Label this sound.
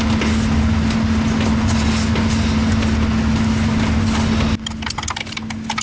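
metal lines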